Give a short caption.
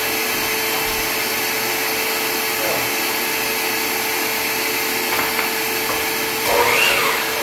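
Wet/dry shop vacuum running steadily for dust collection.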